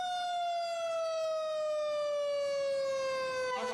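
Fire engine's Federal Q2B mechanical siren winding down: it starts at full pitch and falls slowly and steadily in one long wail. Near the end a second, steady lower tone comes in over it.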